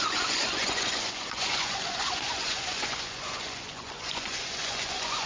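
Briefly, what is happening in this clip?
Traxxas Stampede RC truck's brushless electric motor whining, its pitch rising and falling with the throttle, while the tyres and chassis rattle over rocks and dry leaves.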